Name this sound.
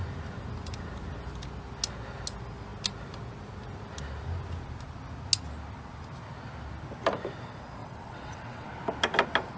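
bolts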